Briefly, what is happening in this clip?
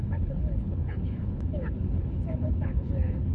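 Steady low road and engine rumble heard inside the cabin of a car driving at speed.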